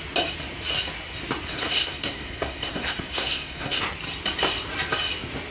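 A hand rubbing oil around the inside of a round metal baking pan, with light, irregular taps and clinks of the pan.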